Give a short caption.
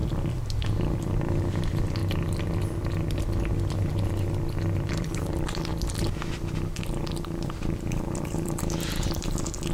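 Kitten chewing and licking chunks of raw pork: many small wet clicks and smacks over a steady low rumble.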